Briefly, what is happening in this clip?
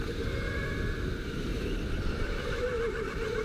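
Go-kart motor whining as it drives laps, its pitch climbing on each straight and dropping sharply into the corners, over a steady low rumble from an onboard camera.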